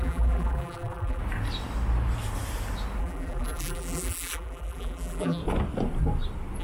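Car door being opened and shut: a brief rustle, then a cluster of sharp clicks and knocks about five seconds in, over a low rumble.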